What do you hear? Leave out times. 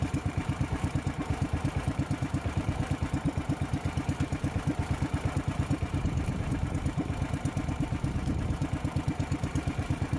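Small fishing-boat engine running steadily at an even speed, with a fast, regular chugging pulse.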